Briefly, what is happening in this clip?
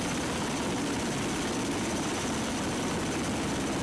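MV-22 Osprey tiltrotor's engines and proprotors running in a steady drone with a faint high whine as it takes off from a ship's flight deck.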